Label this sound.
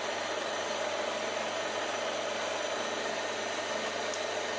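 milling machine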